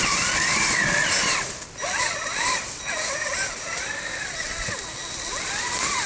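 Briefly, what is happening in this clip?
Electric motor and drivetrain whine of a Traxxas Summit RC monster truck driving over dry grass, rising and falling in pitch with the throttle.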